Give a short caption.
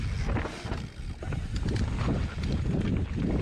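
Mountain bike riding fast down a dirt downhill trail: wind buffeting the microphone over the steady rumble of tyres on dirt, with frequent short clattering knocks from the bike over rough ground.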